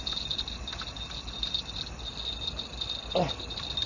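Crickets chirping in a steady, rapidly pulsing high trill, with two short falling grunts from a man's voice near the end.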